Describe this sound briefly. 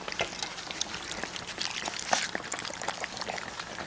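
German Shorthaired Pointer puppies, three weeks old, lapping and slurping puppy formula together from a metal pan: a busy, irregular run of wet licks and clicks.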